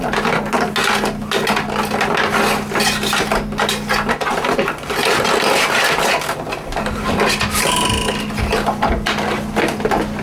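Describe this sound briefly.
Upright vacuum cleaner, switched off, being handled and put away: irregular knocking, clicking and rattling of its plastic body, handle and cord.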